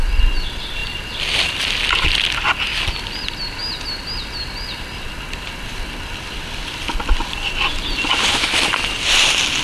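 A small songbird sings twice, each time a quick run of repeated wavy high notes, over forest ambience. In between come a few short rustling hisses, around a second in and again near the end.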